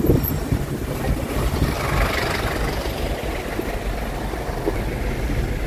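Car driving in slow traffic, heard from inside the vehicle: a steady low rumble of engine and road noise, with a slight swell of noise about one and a half to two and a half seconds in.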